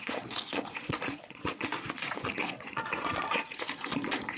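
Close-miked wet chewing of a mouthful of fried rice, with many small crackles and crunches. In the second half a wooden spoon scrapes and stirs fried rice across a griddle pan.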